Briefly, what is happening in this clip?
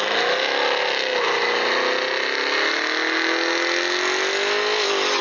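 Muscle car doing a burnout: the engine revs up hard and holds high revs while the rear tyres spin and squeal.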